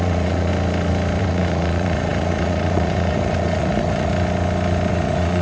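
Sous vide immersion circulator running in a pot of water: a steady, even motor hum from its circulating pump.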